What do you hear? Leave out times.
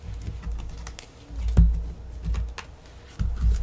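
Hands handling a deck of tarot cards on a tabletop: a run of small clicks and soft thumps as the cards are tapped and worked.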